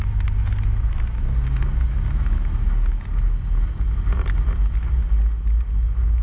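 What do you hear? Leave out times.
Polaris RZR side-by-side driving along a dirt trail: a steady engine drone over a heavy low rumble, its pitch shifting slightly as the throttle changes.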